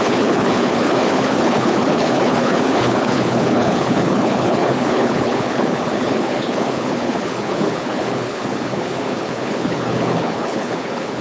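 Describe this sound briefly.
Steady rush of rain falling.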